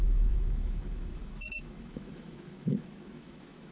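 VIFLY Beacon lost-drone buzzer giving one short, high beep about one and a half seconds in, as its button is held to switch it on. A low rumble fades away before the beep.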